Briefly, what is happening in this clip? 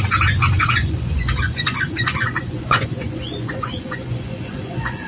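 Yellow-vented bulbuls calling.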